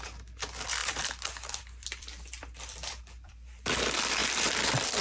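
Clear plastic packaging around a silicone mold being handled and crinkled: scattered light crackles at first, then loud, continuous crinkling from about four seconds in.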